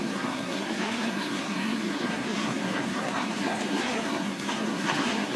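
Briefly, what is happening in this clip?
Outdoor ambience on a cricket field: scattered distant calls and chatter from the players over a steady low hum like far-off traffic.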